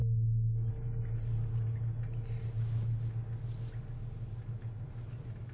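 A deep, steady rumble, with a faint hiss coming in about a second in.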